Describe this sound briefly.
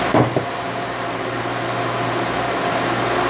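Steady hum of a portable induction cooktop running under a pan of roux and stock being heated to a boil.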